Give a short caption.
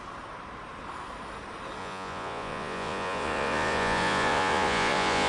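A train approaching and running past.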